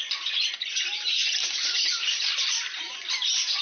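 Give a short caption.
Several budgerigars chattering and warbling without pause, a dense, unbroken mix of quick high chirps and chatter.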